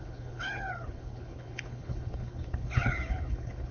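A cat meowing twice: two short meows, each rising then falling in pitch, about two seconds apart.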